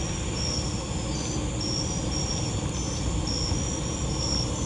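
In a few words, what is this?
insects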